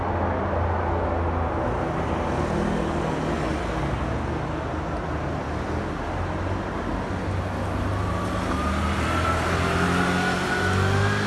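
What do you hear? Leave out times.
Steady rumble of city street traffic.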